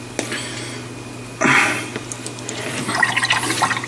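A click, then short wet hissing and squelching sounds as paint is handled at a sponge wet palette, the loudest a brief burst about one and a half seconds in.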